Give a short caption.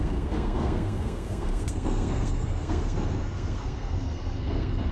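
A train running past close by: a loud, steady low rumble with no break.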